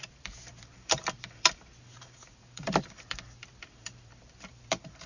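Scattered clicks and light taps of card stock and tape being handled on a stamping platform as a card is shifted and taped down. Two sharper clicks come a little over half a second in, another around two and a half seconds in, and one more about four and a half seconds in.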